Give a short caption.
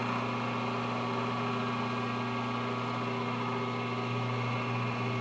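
Grizzly vertical milling machine's spindle motor starting up and running with a steady electric hum, an edge finder in the spindle.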